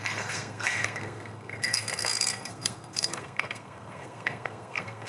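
Socket ratchet wrench with a five-eighths socket clicking in short irregular runs, with metal clinks, as a nut is run down onto the crank assembly's drive shaft.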